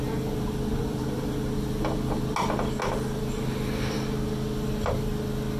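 Trapped air burping up out of a motorcycle fuel tank filled with Metal Rescue rust remover: a few short gloops, the loudest about two and a half seconds in and another near the end. These are pockets of air escaping from the top of the tank, a sign that it is not yet completely full. A steady low hum runs underneath.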